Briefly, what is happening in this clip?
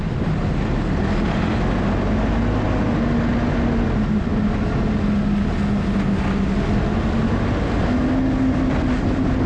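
Ski-Doo 600 ACE snowmobile's three-cylinder four-stroke engine running at trail speed, its drone drifting gently up and down in pitch as the throttle changes, over a steady rush of noise.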